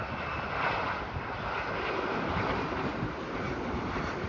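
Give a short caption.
SAS Bombardier CRJ900 regional jet on landing approach, passing low overhead.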